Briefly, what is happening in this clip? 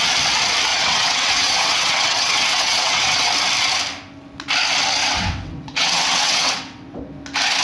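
Toy RC stunt car's electric drive motors and gearboxes running hard as it drives and spins on a concrete floor, its wheels scrubbing.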